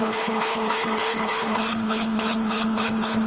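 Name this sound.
car engine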